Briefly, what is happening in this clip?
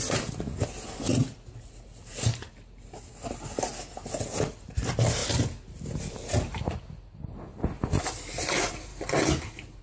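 Alaskan Malamute tearing and chewing a cardboard box, ripping off pieces in short, irregular rips and crackles.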